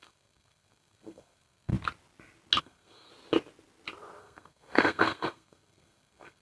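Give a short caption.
Eating rice and egg curry by hand: scattered soft clicks and wet smacks of fingers working the rice and of chewing.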